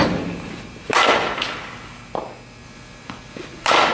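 Softball bat hitting balls: three sharp cracks, just after the start, about a second in and near the end, the later two with a ringing edge, and fainter knocks between.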